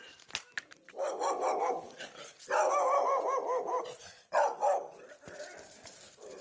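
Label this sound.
dog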